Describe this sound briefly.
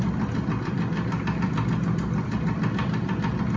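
Homemade magnet-motor machine of flywheels, crankshaft and rocking linkages running steadily: a fast, even clatter of its moving parts over a low motor hum.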